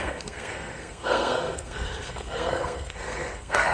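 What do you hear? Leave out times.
A person breathing hard and fast while hurrying on foot.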